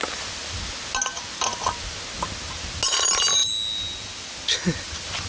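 Steel tools clinking against a trailer wheel hub as a bearing puller and wrenches are set up: a few light, separate clicks, then a quick cluster of clinks about two and a half seconds in with a brief metallic ring.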